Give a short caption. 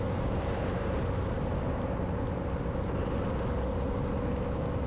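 Scania truck engine running steadily in a low gear down a steep descent, holding about 40 km/h, with a constant drone and road noise.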